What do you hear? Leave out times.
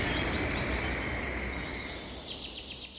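Countryside ambience of birds chirping, with fast repeated trills, over a steady bed of outdoor noise.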